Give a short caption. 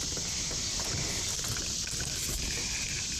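Fishing from a jon boat: scattered light knocks and clicks over a steady low rumble.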